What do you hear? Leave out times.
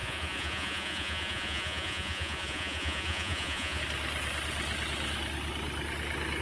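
Massey Ferguson 245 tractor's three-cylinder diesel engine running steadily at close range, an even low drone with a rough mechanical clatter over it.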